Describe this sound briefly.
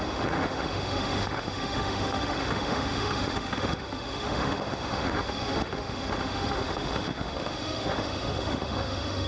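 Motorcycle engine running at a steady road speed, heard from on board, with wind rushing over the microphone.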